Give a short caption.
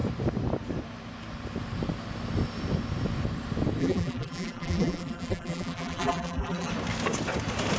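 Long-reach demolition excavator's diesel engine running with a steady drone while its bucket knocks and scrapes at a brick wall, giving repeated crunches and clatters of breaking masonry and wood.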